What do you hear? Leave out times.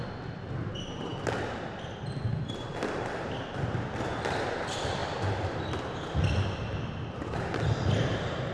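Squash rally.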